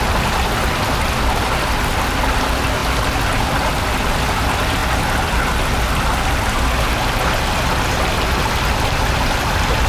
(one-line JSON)
{"title": "竹圍, Tamsui Dist., New Taipei City - Next to the track", "date": "2012-04-19 20:01:00", "description": "Next track, Traveling by train, Water sound\nBinaural recordings\nSony PCM D50 + Soundman OKM II", "latitude": "25.14", "longitude": "121.46", "altitude": "5", "timezone": "Asia/Taipei"}